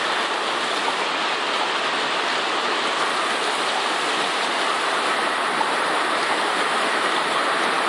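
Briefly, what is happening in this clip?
Hailstorm: hail and heavy rain pelting the street and trees in a dense, steady rush that grows a little louder over the stretch.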